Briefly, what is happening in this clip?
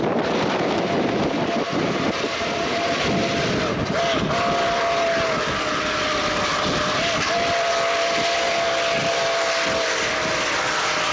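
Nickel Plate Road 765 steam locomotive blowing its chime whistle in long, nearly unbroken blasts as it approaches.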